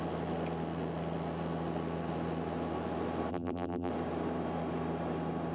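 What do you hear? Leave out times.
Saab 340B's General Electric CT7 turboprop engines and propellers droning steadily in cruise, heard inside the passenger cabin: a constant low hum with a few steady higher tones over an even rush of air noise.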